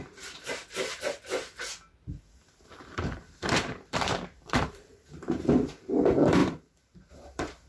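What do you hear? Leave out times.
Plastic food packaging crinkling and rustling in several bouts, with small clicks and taps from a plastic lid, as grated cheese is taken out and sprinkled by hand.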